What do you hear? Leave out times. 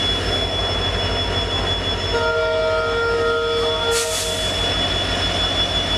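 WDP-4D diesel locomotive's 16-cylinder two-stroke EMD engine running under load as the train pulls out of the station, with a steady throb.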